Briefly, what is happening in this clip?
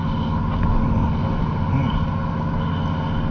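A fishing boat's engine humming steadily.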